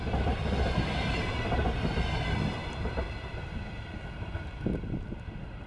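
Passenger coaches rolling past at speed on the rails, the noise fading as the last car goes by and the train draws away.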